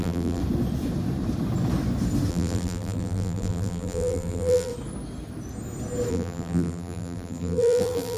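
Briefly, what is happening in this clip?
Inside a city bus: the bus engine and running gear make a loud, rough, steady noise. The rider takes it for a tired, struggling engine.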